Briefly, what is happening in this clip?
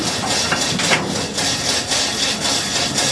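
Two-foot narrow-gauge locomotive standing at the platform, running with a steady noisy hiss. A low steady hum.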